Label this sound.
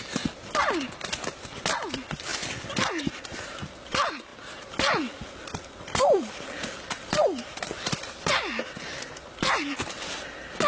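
punching tree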